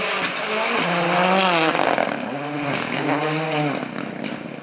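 Ford Fiesta rally car accelerating hard past on a gravel stage: the engine revs climb, drop at a gear change about two seconds in, and climb again before the car has passed, over the hiss of tyres on loose gravel.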